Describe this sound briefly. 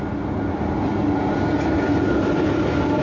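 Locomotive-hauled passenger train approaching and passing close by. The rumble grows steadily louder.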